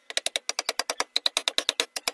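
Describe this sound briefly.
Clicking and rattling of metal parts and hand tools while an electric planer is reassembled by hand, with several runs of rapid, evenly spaced clicks.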